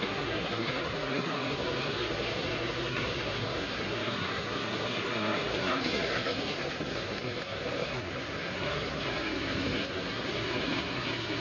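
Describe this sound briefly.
Heavy-haulage truck diesel engines running steadily, a continuous engine drone.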